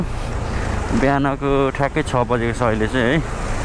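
Steady low rumble of a motorcycle on the move, its engine and road noise mixed with wind on the microphone. A voice talks over it from about a second in until shortly before the end.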